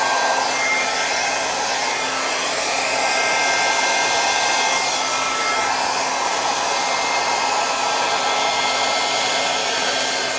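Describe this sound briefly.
Hair dryer running steadily on a high setting, a rushing of air with a faint steady hum and high whine, the loudness swelling and easing slightly as it is swept. Its air stream is pushing wet acrylic paint out across a canvas in a Dutch pour.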